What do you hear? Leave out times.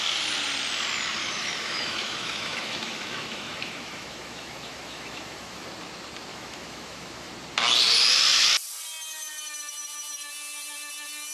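Handheld power tool working rust off sheet metal, its whine rising and falling as it loads.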